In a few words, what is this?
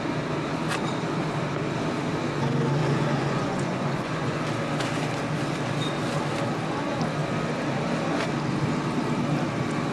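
cutting board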